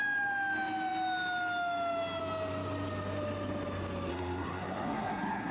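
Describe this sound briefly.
Fire apparatus sirens wailing as the trucks respond.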